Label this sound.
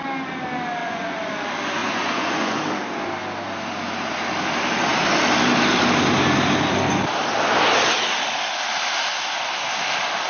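siren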